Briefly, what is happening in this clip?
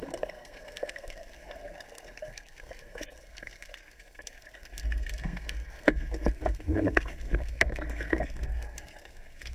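Underwater sound picked up through a speargun-mounted camera's housing.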